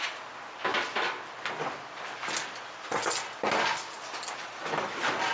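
Copper sheet-metal still parts being handled and set down on a wooden workbench: irregular clanks, knocks and scrapes, the loudest a sharp knock about three and a half seconds in.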